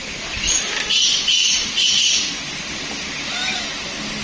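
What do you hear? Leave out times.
Common mynas calling.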